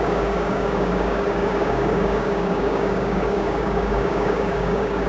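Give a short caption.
Steady machine hum: a constant mid-pitched tone over an even rushing noise and a low rumble, unchanging throughout.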